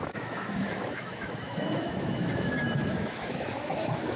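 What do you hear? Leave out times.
Hiroshima Electric Railway low-floor articulated tram running past on curved street track, sped up to double speed. Rolling rumble with a few wheel clicks over the rails and thin wheel squeal on the curve.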